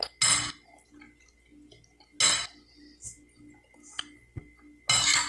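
Metal spoon clinking and scraping against a glass plate: a few short, sharp clinks spaced out, with the loudest near the start, again about two and a half seconds in and near the end.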